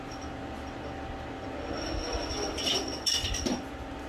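Handling of painter's tape and plastic letter backing at a car's hood: light crinkling with a thin high squeak from about two seconds in, then a few sharp clicks and crackles about three seconds in, the loudest of them near the end.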